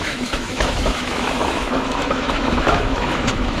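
Polygon Siskiu T7 mountain bike rolling quickly over rutted dirt singletrack: tyre noise on the dirt with a few light rattles from the bike, over a steady low rumble.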